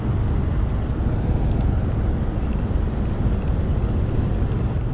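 Wind buffeting the microphone: a steady, loud low rumble with no distinct events.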